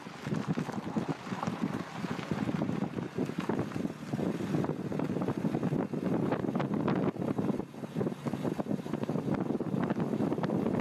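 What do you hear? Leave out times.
Wind buffeting a microphone mounted low on the side of a Mitsubishi Delica D5, over the rumble of its tyres rolling on a rough, debris-strewn lane. The noise is dense and uneven, with many short crackles throughout.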